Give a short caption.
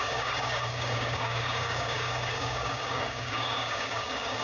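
Water jetting from a hose spray nozzle onto a plastic table, rinsing raw pig chitterlings.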